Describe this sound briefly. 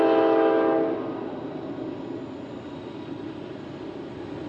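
Approaching freight-train locomotive sounding its horn for a grade crossing.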